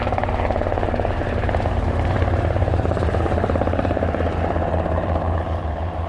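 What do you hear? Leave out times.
Helicopter in flight heard from inside the cabin.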